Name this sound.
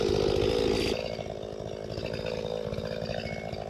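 chainsaw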